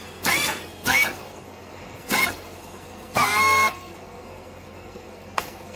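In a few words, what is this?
strapping tool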